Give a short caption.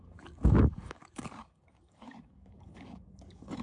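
Horse crunching a carrot close to the microphone: irregular crisp crunches and chewing.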